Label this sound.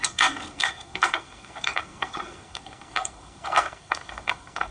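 shotgun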